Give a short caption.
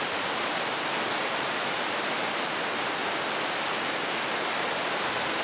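Hammersbach mountain torrent rushing through a narrow rock gorge: loud, steady white-water noise from the stream and its falls.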